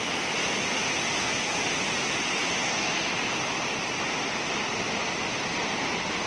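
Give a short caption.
Tall waterfall plunging onto boulders: a steady, hissy rush of falling water.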